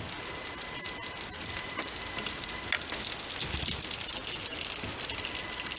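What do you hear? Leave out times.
Steel wires of a Bud's Woodshop multi-wire soap cutter slicing down through a loaf of cold process soap.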